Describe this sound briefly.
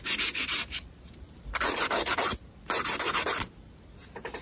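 A nail file scraping over a fingernail in quick back-and-forth strokes.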